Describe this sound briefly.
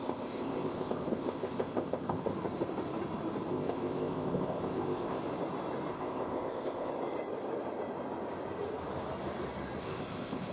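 Eastbound BNSF manifest freight train's cars rolling past, a steady loud rumble and clatter of steel wheels on the rails.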